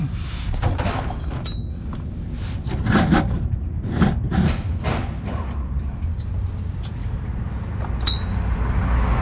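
Several short scrapes and knocks from hand work under a car, over a steady low rumble, while used engine oil drains in a thin stream into a drain pan.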